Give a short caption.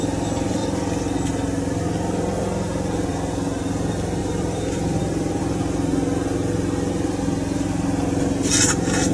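Mother cat purring steadily, a low continuous hum, as her kittens nurse against her.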